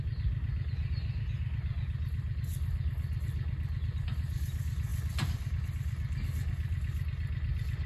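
Utility vehicle (UTV) engine running with a steady low drone as it crawls along slowly, with a couple of faint knocks over it.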